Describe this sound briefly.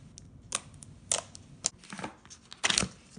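Slime being squeezed, stretched and poked by hand, making irregular sharp pops and crackles.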